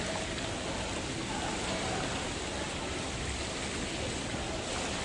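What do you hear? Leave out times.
Steady rush of churning, bubbling water in a jacuzzi pool, its jets running.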